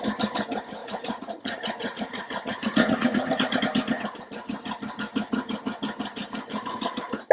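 Electric home sewing machine stitching a quarter-inch seam through two layers of fabric, its needle running in a rapid, even rhythm that stops near the end.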